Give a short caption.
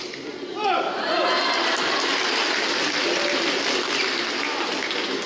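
A badminton rally in a hall: sharp racket strikes on the shuttlecock.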